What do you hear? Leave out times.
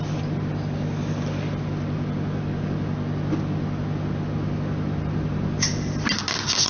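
MIG welder tack-welding a steel repair patch into a car's rear wheel arch on a low setting (2 of 6).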